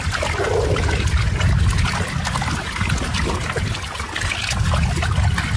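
Water trickling and sloshing, with scattered small clicks and splashes.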